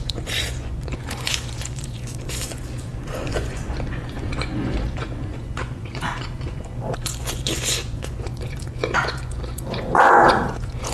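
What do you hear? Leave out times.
Close-miked eating.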